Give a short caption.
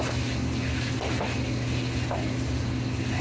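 Feet in sneakers landing on the floor during jump lunges.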